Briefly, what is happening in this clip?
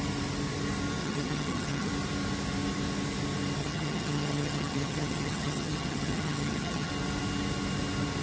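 Atlas Copco GA11VSD FF oil-injected rotary screw air compressor running steadily and delivering air at about 12.7 bar: a constant machine hum with several steady tones.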